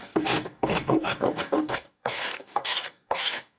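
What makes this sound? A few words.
hand scraping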